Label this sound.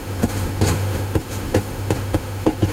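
stylus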